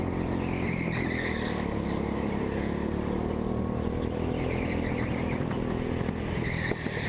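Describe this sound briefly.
Go-kart engine heard from on board, its pitch rising and falling as the kart accelerates down the straights and lifts for corners, with the tyres squealing several times as it slides through the bends on the smooth indoor track surface.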